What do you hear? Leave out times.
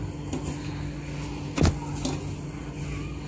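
Light handling noises and scattered soft knocks as yarn is wound round the legs of a metal chair.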